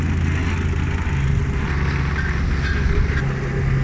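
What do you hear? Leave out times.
Hamm tandem asphalt roller's diesel engine running steadily, its note shifting a couple of times.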